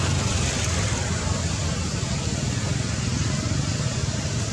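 Steady low rumble of vehicle traffic with an even hiss over it.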